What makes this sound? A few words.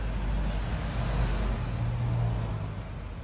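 lovebird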